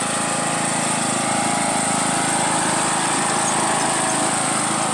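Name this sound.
lawn mower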